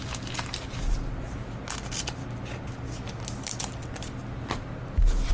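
Trading cards handled and laid down on a playmat: scattered light clicks and rustles, with a soft low thump a little before the end.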